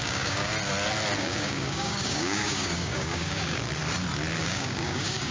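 Motocross motorcycle engines running on the track, revving up and falling back over and over as riders take the jumps, over a steady low drone from several bikes.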